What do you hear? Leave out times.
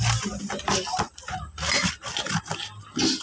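Scraping and rubbing of an amplified speaker's front panel being handled: irregular short scratches.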